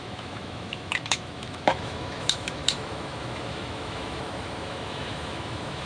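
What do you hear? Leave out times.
Heavy rain falling steadily on a tent shelter's fabric.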